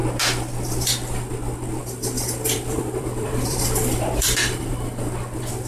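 Scissors snipping through a strip of soaked rawhide: several sharp, irregular cuts over a steady low hum.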